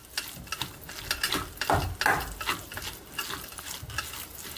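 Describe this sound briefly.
Metal spoon stirring a wet tuna and egg salad in a stainless steel bowl.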